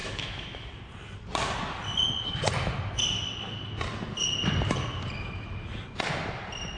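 Badminton rally: sharp racket strikes on the shuttlecock every second or so, mixed with repeated short high squeaks of court shoes on a wooden gym floor and dull footstep thuds.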